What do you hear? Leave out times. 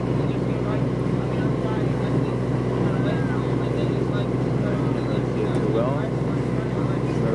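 A boat's engine running steadily with a low hum, heard from on board.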